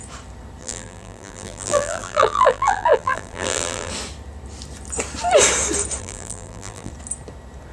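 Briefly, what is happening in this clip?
Staffordshire Bull Terrier whimpering and yipping.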